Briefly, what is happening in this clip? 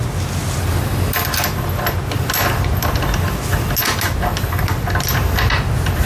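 Scattered metallic clinks and knocks of hand tools and brake parts as a Honda PCX125 scooter's front brake caliper is fitted back over the disc, over a steady low hum.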